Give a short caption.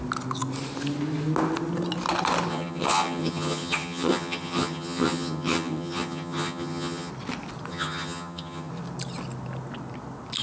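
Close-up chewing and crunching of small frozen ice-cream balls.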